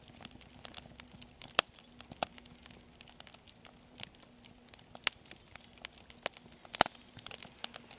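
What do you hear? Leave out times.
Butter in a pan over a pine campfire, with scattered sharp pops and crackles.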